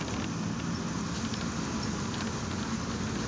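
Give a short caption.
A red MSRTC bus's diesel engine and road noise, loud and steady, heard at its open side window while it drives and overtakes, with vehicle horns honking at times.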